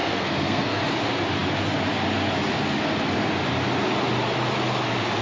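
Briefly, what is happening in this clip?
Monster truck engine running loud and revving.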